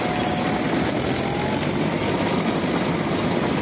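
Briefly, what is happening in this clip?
DT-75 crawler tractor on the move: its turbocharged SMD diesel engine runs steadily under load while the steel tracks clatter and click, pulled tight by wet snow packed onto them.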